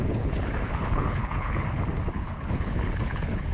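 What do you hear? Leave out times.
Mountain bike being ridden along a dirt trail: wind buffeting the camera's microphone over a steady low rumble from the tyres, with frequent short rattles and knocks from the bike.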